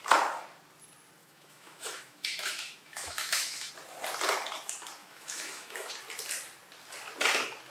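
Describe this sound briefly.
Plastic foil snack packets crinkling and rustling in irregular short bursts as they are handled and torn open, with pauses between.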